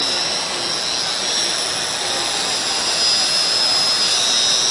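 FEIN BF 10-280E belt file running, its narrow abrasive belt grinding a weld seam on a stainless steel tube joint: a steady high-pitched whine over a grinding hiss.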